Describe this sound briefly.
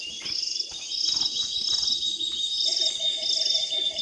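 Night chorus of insects and frogs.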